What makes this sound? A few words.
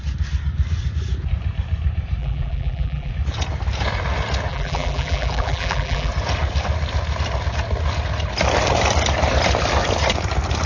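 hand pump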